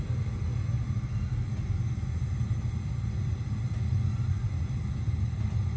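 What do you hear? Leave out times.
A steady low rumble with no clear source, with nothing else prominent over it.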